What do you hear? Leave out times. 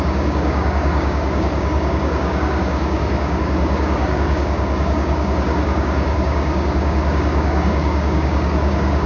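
Steady low hum inside a train standing stopped at a station platform.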